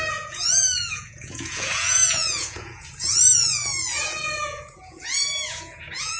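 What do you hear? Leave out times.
Newborn kittens mewing while jostling for a teat to suckle.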